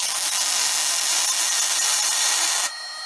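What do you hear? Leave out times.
Wire-feed (MIG) welder arc crackling and hissing as beads are laid on steel.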